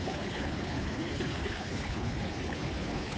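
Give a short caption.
Steady wash of low sea waves against shoreline rocks.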